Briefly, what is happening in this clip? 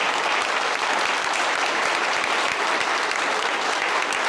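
A small crowd of people applauding.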